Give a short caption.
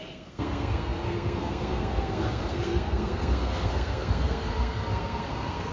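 Keikyu electric train running at the platform.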